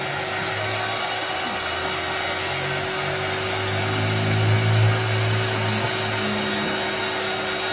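Steady whirring hiss of a running motor, even throughout, with a faint low hum swelling around the middle.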